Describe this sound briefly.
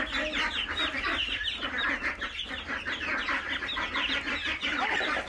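A flock of young ducks and chicks calling over scattered feed, many rapid high calls overlapping.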